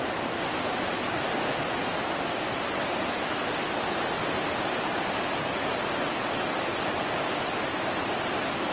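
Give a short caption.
Fast mountain stream rushing over rocks and small cascades: a loud, steady rush of water that does not change.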